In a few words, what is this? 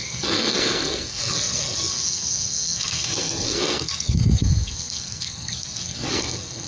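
outdoor ambience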